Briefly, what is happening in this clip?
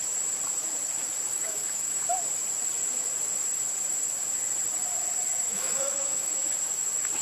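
Steady high-pitched insect drone.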